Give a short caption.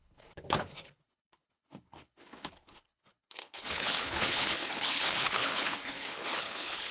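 A cardboard shipping box being opened: packing tape slit and torn off in several short bursts.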